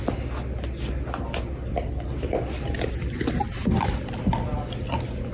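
Dalmatian chewing a toddler's small toy: a run of faint, quick, wet clicks and crunches, with a few louder knocks about two and a half to four and a half seconds in.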